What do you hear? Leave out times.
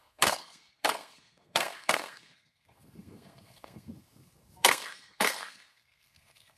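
Handgun shots fired in quick pairs and singles, about twenty in all.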